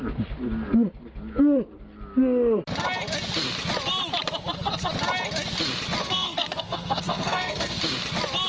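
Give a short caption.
A small four-wheeler's engine running with a steady low hum under raised voices.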